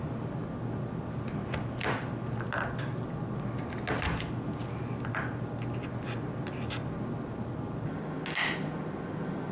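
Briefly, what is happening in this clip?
Chef's knife chopping garlic on a wooden cutting board: a few scattered knocks of the blade on the wood.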